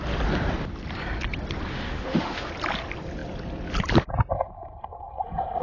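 Water splashing and sloshing around a person swimming. About four seconds in the sound cuts to a muffled, dull wash, as heard from under the water.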